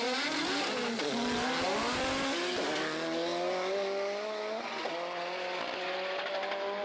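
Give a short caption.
Turbocharged race cars, the title's Opel Calibra Turbo and Audi S2, launching hard off a drag-strip start and accelerating through the gears. Engine pitch climbs and falls back at each upshift several times as they pull away.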